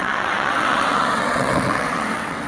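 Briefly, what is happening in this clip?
Southern 4501, a 2-8-2 steam locomotive, approaching from a distance as a steady background noise.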